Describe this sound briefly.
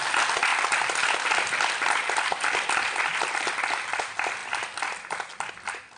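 Audience applauding, many people clapping at once.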